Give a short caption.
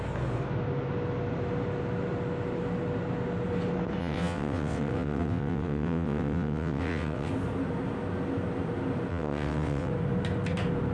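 M7 railcar toilet flushing.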